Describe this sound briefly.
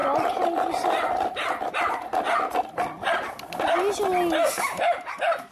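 A dog barking again and again in quick runs of short barks.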